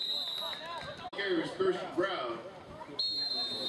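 Referee's whistle giving two steady, high-pitched blasts, the first ending under a second in and the second starting near the end, blowing the play dead after a tackle. Players' and spectators' voices are heard between the blasts.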